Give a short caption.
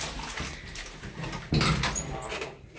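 Old lift's wooden inner doors and metal mesh outer gate being opened by hand: a string of knocks, clunks and rattles.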